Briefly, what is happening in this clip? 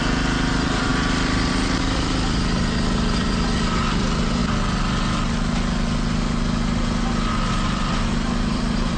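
Small engine of a Lukas hydraulic power unit running steadily, its note shifting slightly a few times.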